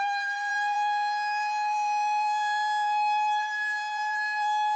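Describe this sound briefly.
Electric motor-driven mechanical siren.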